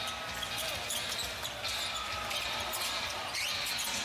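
Basketball being dribbled on a hardwood court, the bounces heard over steady crowd noise in a packed arena.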